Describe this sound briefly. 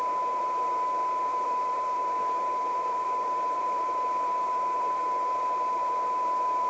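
Fidelity 1000 FM CB radio's receiver putting out a steady test tone from a signal generator, mixed with even hiss: the set's receive sensitivity being measured for 12 dB SINAD, which comes out at about 0.65 microvolts.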